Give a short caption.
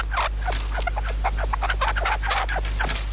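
Red-legged partridges calling.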